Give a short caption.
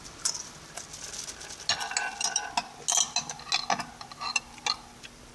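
Small clinks of tableware being handled.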